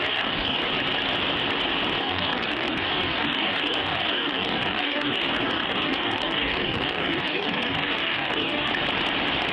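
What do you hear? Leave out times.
PCMC 23 cm napkin machine running, feeding a paper web over its rollers: a loud, steady, unchanging industrial din with a strong high hiss-like rattle over a low hum.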